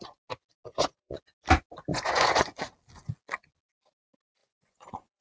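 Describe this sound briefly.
Cardboard trading-card blaster box being pulled open and handled: scattered crackles and clicks.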